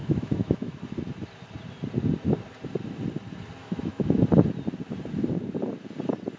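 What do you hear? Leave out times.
Wind buffeting the microphone in irregular low rumbling gusts.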